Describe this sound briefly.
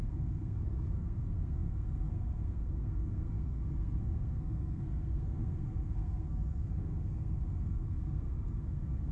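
Steady low cabin rumble of a Boeing 777-300ER on final approach, heard from inside the cabin over the wing: the GE90-115B engines and airflow over the wing with its flaps extended. A few faint steady whining tones sit above the rumble.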